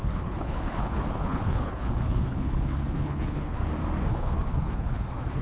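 Steady wind rumble on the microphone of a camera riding on a moving bicycle, mixed with the low hum of road noise.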